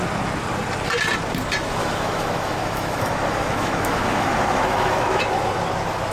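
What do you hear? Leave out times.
Steel LPG gas cylinders being handled and set down.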